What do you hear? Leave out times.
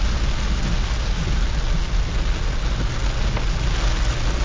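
Heavy rain drumming on the roof and windshield of a 2004 Chevrolet S10 Blazer, heard from inside the cabin over the low rumble of the engine and tyres on the wet road.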